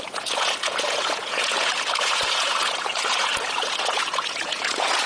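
Shallow lake water sloshing and trickling as a black fabric carp sling is swished and rinsed in it by hand, with small splashes throughout.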